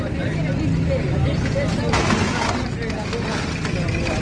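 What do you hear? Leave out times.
Roadside street noise: a steady low engine hum from traffic, with people talking in the background.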